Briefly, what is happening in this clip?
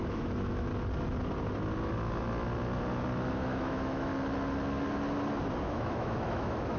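Suzuki DRZ400's single-cylinder four-stroke engine under way on the road. Its pitch rises slowly as the bike gathers speed.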